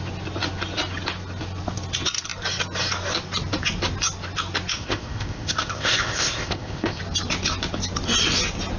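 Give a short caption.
Close-miked eating: a person biting and chewing food, with many irregular sharp clicks and crunches, over a steady low hum.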